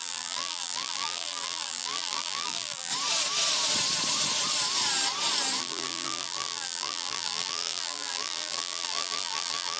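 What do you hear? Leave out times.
Wood lathe running with a turning tool cutting into the spinning wood blank: a steady motor hum under a wavering, scraping cutting sound.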